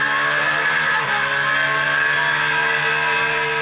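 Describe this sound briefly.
Triumph sports motorcycle engine accelerating hard on track.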